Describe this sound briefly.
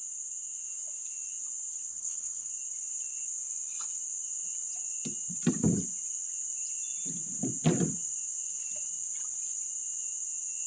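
Steady high-pitched drone of insects, broken by a few loud hollow knocks and thumps of bamboo poles against a wooden boat.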